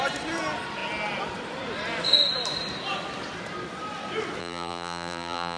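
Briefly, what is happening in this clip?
Crowd chatter in a large gymnasium, broken by short referee whistle blasts.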